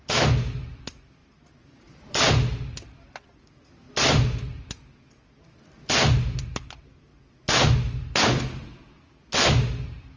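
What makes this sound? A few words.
gunshot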